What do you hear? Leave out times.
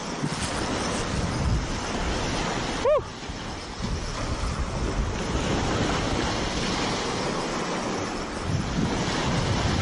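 Small waves washing up onto a sandy beach, with wind on the microphone.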